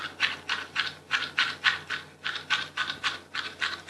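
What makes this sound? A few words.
toothbrush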